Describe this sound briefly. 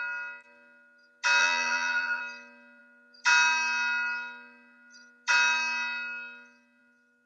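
A single church bell tolling.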